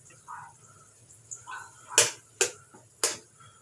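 A little water poured from a small glass bottle into a pan of tomato sauce: a few faint glugs, then three or four sharp clicks in the second half.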